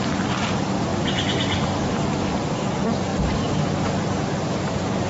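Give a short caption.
Footsteps on a dirt path over a faint steady low hum.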